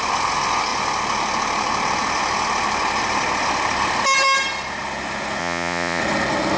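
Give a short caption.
Heavy log-laden diesel trucks driving past on a dirt road, their engines running under load.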